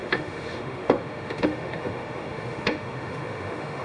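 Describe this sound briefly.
Wooden spatula knocking against a nonstick frying pan, about five irregular clicks, while stirring diced onion and garlic, over a steady sizzle of frying.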